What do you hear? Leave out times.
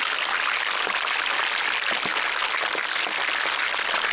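String-tied roll of skin-on pork belly sizzling as it deep-fries in a pot of hot oil.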